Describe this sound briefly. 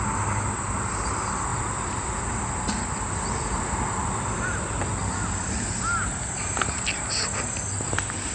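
Insects singing outdoors: a steady high-pitched trill with shriller pulses coming and going above it, over a low background rumble.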